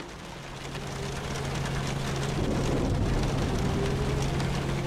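Rain pattering, fading up, with a rumble of thunder about two and a half seconds in and a steady low hum underneath.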